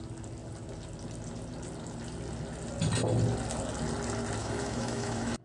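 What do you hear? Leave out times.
Squid and vegetables in oyster sauce sizzling in a nonstick frying pan.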